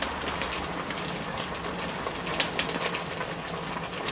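Garlic cloves on a fork charring over an open gas burner flame: a faint steady hiss with light crackling and two sharp pops a little past halfway.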